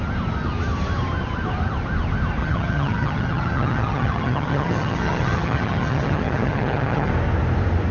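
An emergency vehicle siren in a fast warbling yelp, slowly falling in pitch and fading out about six or six and a half seconds in, over a steady low street rumble. A short hiss sounds around four and a half to five and a half seconds in.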